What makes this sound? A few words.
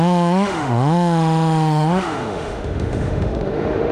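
chainsaw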